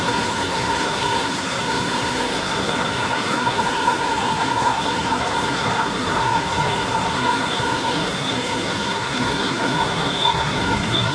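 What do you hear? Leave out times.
Coffee cherry processing machinery running: the pulper and vibrating screen make a steady mechanical noise with a constant high whine.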